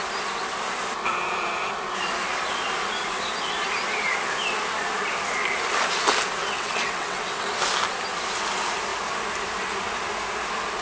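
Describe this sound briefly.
Steady buzzing hum of a wild honeybee colony at its nest entrance in a tree hollow, with many bees flying in and out: a strong, busy colony.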